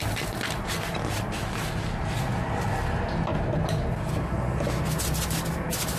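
Soft squishing and crackling of foam and a rubber glove being pressed and moved in a bowl. A few sharp clicks come in the first second, and a louder pair of pops comes about three and a half seconds in.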